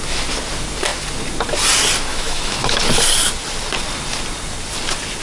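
Leather lacing being worked through a leather knife sheath by hand: soft rustling with a few small clicks and two short hissing scrapes as the lace is drawn through.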